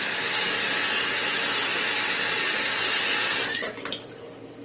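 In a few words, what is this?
faucet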